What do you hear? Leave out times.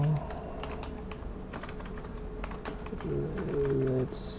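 Typing on a computer keyboard: a steady run of quick keystrokes.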